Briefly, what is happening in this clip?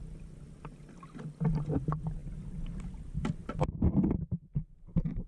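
Muffled, low rumbling and gurgling of water heard through a camera held underwater, rising and falling in surges.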